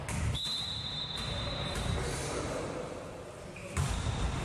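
Referee's whistle in a volleyball match, one held high blast of about a second and a half, typical of the signal that releases the next serve. Near the end there is a single thud.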